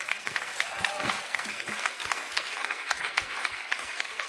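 Audience applauding, a dense patter of many hands clapping that starts suddenly and keeps going.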